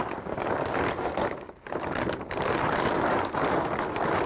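Plastic vapor-barrier sheeting crinkling and rustling in irregular bursts as it is spread over a crawl-space dirt floor.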